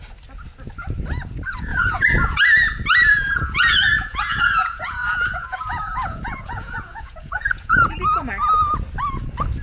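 Dalmatian puppies whimpering and squealing in short, high, falling whines. The loudest run of whines comes about two to four seconds in, and smaller squeaks follow after it.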